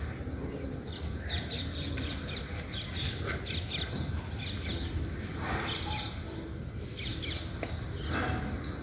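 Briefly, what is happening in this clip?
Birds chirping and twittering in short scattered calls.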